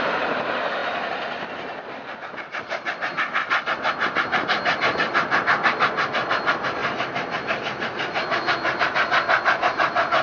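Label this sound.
steam locomotive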